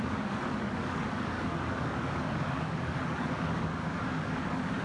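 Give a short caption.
Paint spray booth's ventilation fans running: a loud, steady rush of air.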